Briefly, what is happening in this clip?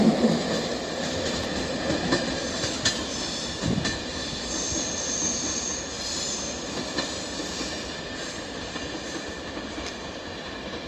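Corail passenger coaches rolling past at low speed, wheels clattering on the track with high wheel squeals.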